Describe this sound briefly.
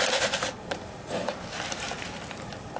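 Live giant mealworms (superworms) rustling and crackling against each other and a plastic tub as hands grip the tub and stir through them.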